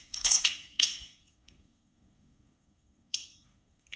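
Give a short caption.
Irregular small clicks and taps of plastic LEGO bricks being handled and set into a small toy boat floating in a bowl of water.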